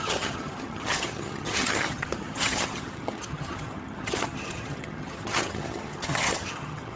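Hurried footsteps through dry leaf litter and underbrush on a forest floor, each step a short rustling crunch, coming irregularly about once a second.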